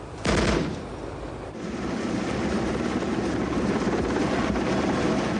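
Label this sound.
machine gun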